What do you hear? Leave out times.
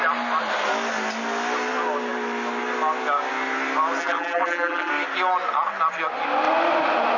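Hillclimb race car engines revving hard one after another, climbing in pitch through the gears and dropping back at each shift and lift.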